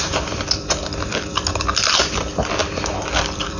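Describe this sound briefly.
Close-up chewing and crunching of food during a meal.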